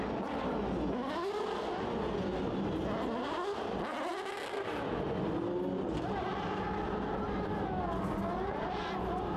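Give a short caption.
Open-wheel single-seater race cars passing one after another at racing speed, their engines climbing in pitch through gear after gear, with several cars often heard at once.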